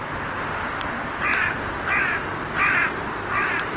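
A bird calling four times, short evenly spaced calls about two-thirds of a second apart, starting about one and a half seconds in, over a steady background hiss.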